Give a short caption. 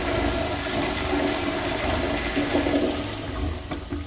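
Vintage Crane toilet with a chrome flushometer valve flushing.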